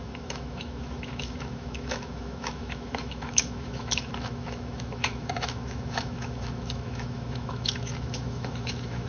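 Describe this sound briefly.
A person chewing and biting into bossam, boiled pork slices, close to the microphone, with scattered soft clicks over a steady low hum.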